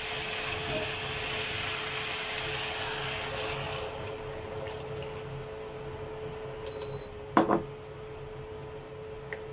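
Hot water poured into a hot frying pan of chicken wing tips, sizzling loudly for about four seconds and then settling to a quieter simmer. A single sharp knock about seven and a half seconds in.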